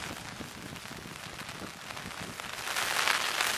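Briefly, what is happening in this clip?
Heavy rain pouring down and splashing on wet pavement, a dense steady hiss of countless drops.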